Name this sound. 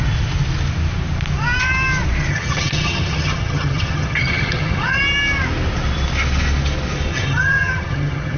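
kitten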